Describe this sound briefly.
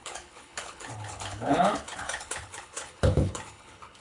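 Wire whisk beating in a stainless steel bowl, a quick steady clatter of the wires against the metal as oil is drizzled in and the egg-and-mustard base emulsifies into a mayonnaise.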